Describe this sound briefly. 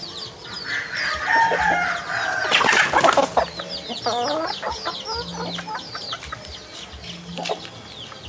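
Birds calling on and off in the background, in several runs of rapid pulsed calls.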